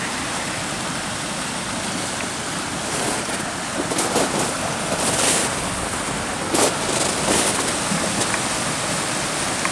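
Steady rush of fast-flowing water in a half-frozen waterfall river, running between ice and snow-covered rocks, with a few brief clicks over it.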